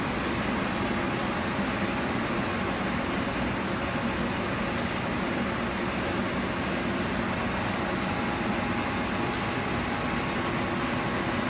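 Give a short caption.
Bullard Cutmaster vertical turret lathe running under power: a steady hum from its motor and gearing.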